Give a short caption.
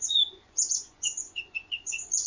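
Male Van Hasselt's sunbird (kolibri ninja) singing.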